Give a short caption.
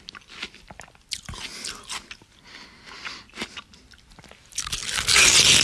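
A person biting into watermelon and chewing.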